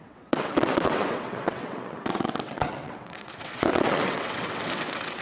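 Aerial firework shells bursting overhead. After a sharp bang about half a second in, several more bursts follow, each trailing off into a dense, rapid crackle.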